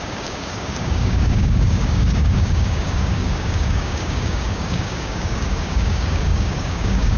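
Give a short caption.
Steady rain hissing.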